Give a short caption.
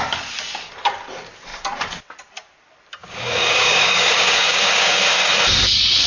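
A few scattered knocks.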